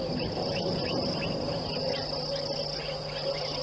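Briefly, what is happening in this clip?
Steady chorus of insects trilling, a continuous high-pitched buzz that swells and fades slowly, over a faint low hum.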